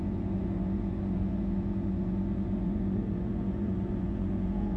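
Boat engine running steadily under way at about 9 knots, a constant hum over a rush of noise. It cuts off abruptly near the end.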